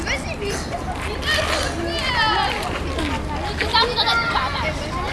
Recording from a bench in the park - contains mostly children's screams during playtime.
ORTF recording made with Sony D-100